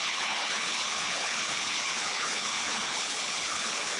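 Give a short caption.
3½-inch gauge live-steam model locomotive of the Heilan Lassie design, a Gresley Pacific, running along its track with steady chuffing and a hiss of steam.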